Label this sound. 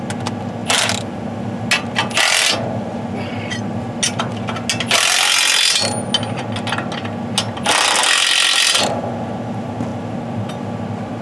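impact wrench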